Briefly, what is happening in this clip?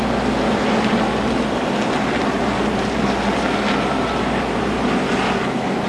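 NASCAR Xfinity stock car's V8 engine, heard from inside the cockpit, running in a steady, unchanging drone with road and wind rumble, as when the field circulates slowly under a caution.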